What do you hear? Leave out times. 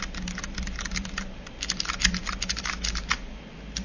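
Typing on a Keychron K3 low-profile mechanical keyboard fitted with six kinds of Keychron low-profile optical switch, one kind per row: brown, red, white, black, blue and orange. Rapid keystrokes come in bursts with short pauses, some stretches louder and sharper than others.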